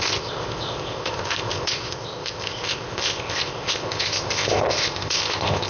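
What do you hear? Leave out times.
Small metal clicks, taps and scrapes of a pick and screwdriver working inside an American Series 5200 padlock body as it is taken apart to get the brass core out.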